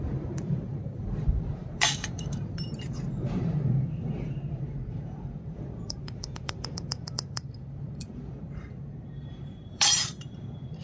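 Small stainless-steel miniature toy utensils clinking and tapping against each other as they are handled. There is a sharp clink about one and a half seconds in and another about nine and a half seconds in, with a quick run of light taps, about six a second, between them.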